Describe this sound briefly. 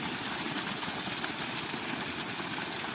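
Irrigation water gushing steadily from a pipe outlet onto the ground.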